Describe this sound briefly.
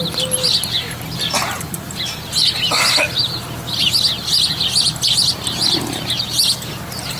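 Small birds chirping and twittering faintly in the background, in many short high calls scattered throughout.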